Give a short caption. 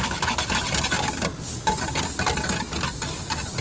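Metal spatula scraping and clattering rapidly against a metal frying pan as vegetables are stir-fried, over a steady low background noise.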